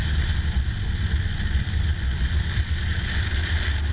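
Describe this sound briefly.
Wind buffeting the microphone in the open cockpit of a stock 2003 Mazda Miata driven with the top down, over road noise and the car's four-cylinder engine running at a steady cruise.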